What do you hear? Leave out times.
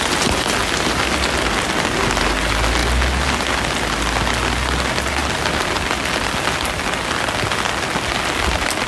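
Steady rain falling: an even hiss of rain on the surfaces around, with a few sharper ticks.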